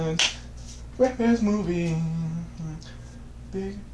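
A single sharp finger snap, then a voice singing a short phrase that ends on a held note.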